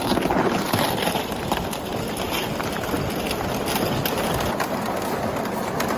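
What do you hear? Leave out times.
Boots crunching over snow-dusted lake ice while a gear sled is dragged across it behind on ropes, a steady crunching and scraping.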